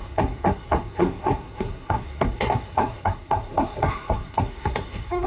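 Wooden spatula chopping a fried egg against the bottom of a frying pan, regular knocks about three to four a second. Near the end a voice holds a sung note over the chopping.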